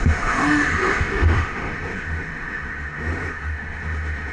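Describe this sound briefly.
Yamaha Blaster 200 quad's two-stroke single-cylinder engine revving up and falling back again and again under throttle. A few sharp knocks stand out.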